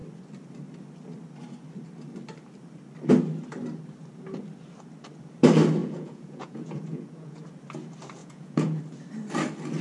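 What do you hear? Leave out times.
Scattered knocks and clicks of a ratchet strap and its metal hardware being handled against a steel gun safe while it is strapped up.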